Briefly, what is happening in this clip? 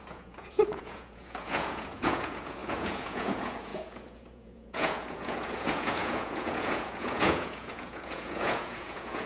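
Empty plastic dog food bag crinkling and rustling on and off as a dog roots inside it and pushes it across a concrete floor, with an occasional thump.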